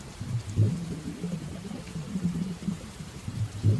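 Rain falling steadily, under a louder low rumble that swells about every three seconds.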